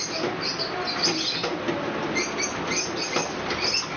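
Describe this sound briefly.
A floppy drive being slid and pushed into a computer case's metal drive bay: irregular clicking, scraping and knocking of metal on metal.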